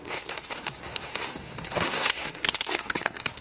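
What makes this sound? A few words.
branches and tarp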